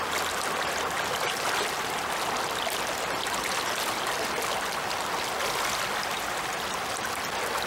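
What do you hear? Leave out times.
Shallow river running over a stony bed: a steady rush of water, with fine splashing over the stones.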